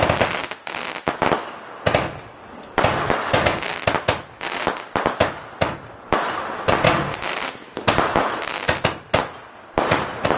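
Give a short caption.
Fireworks.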